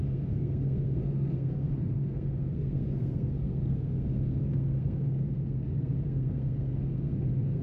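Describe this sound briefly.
Steady road and engine noise heard inside a car cruising at motorway speed: a constant low drone with tyre rumble, unchanging throughout.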